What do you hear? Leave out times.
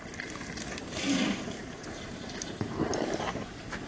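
Rice boiling in a large aluminium pot, stirred with a metal skimmer, with water sloshing and scattered sharp clinks of the utensil against the pot.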